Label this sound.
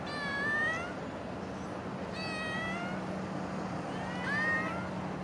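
cat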